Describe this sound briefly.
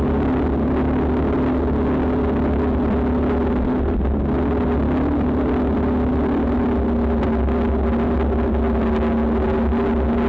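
Bicycle ride on an asphalt path heard through the camera's microphone: loud, steady wind and rolling noise with a steady droning hum throughout.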